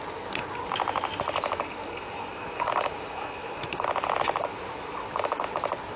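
Wetland animal calls: short rattling series of rapid pulses, heard five times or so, with one sharp click about half a second in.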